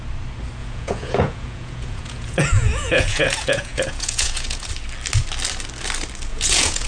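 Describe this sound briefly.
Foil wrapper of a trading card pack being torn open and crinkled by hand.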